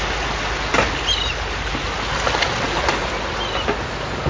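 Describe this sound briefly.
Steady rushing background noise, slowly fading.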